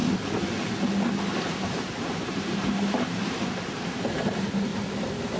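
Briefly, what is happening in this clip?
Wind buffeting the microphone and water rushing and splashing past the hulls of a CATRI 24 hydrofoil trimaran sailing at about 12 knots. A low hum comes and goes under the noise.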